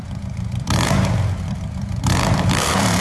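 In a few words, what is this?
motorcycle engine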